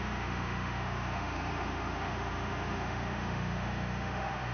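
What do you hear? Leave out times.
Small engine on a self-propelled guardrail post driver running steadily, powering the machine's hydraulics, with no post-driving blows.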